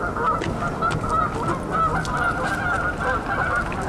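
A flock of geese honking, many short calls overlapping without a break.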